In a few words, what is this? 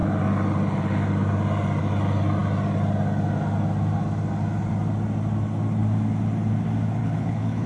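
truck engine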